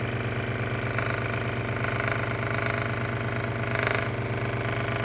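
Wen scroll saw running, its blade reciprocating with a steady, fast buzzing hum while it cuts a pine board, the rasp of the blade in the wood swelling now and then.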